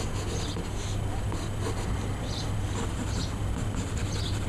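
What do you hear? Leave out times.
Wooden graphite pencil sketching on paper.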